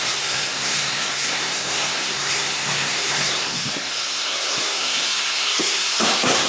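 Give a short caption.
Construction work in a house.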